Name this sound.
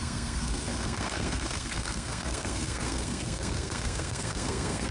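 grass rustling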